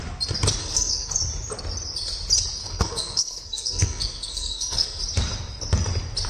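Basketball dribbled on a wooden sports-hall court, irregular thuds about once or twice a second, with players' sneakers squeaking on the floor in short high chirps.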